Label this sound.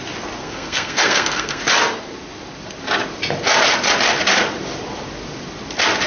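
soil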